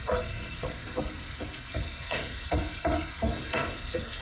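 Wooden spatula knocking and scraping against a frying pan while stirring herbs frying in oil, in a series of uneven knocks, two or three a second.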